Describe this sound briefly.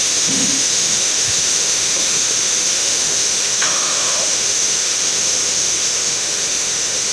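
Chopped pork sizzling in a hot wok, a steady hiss that slowly dies down.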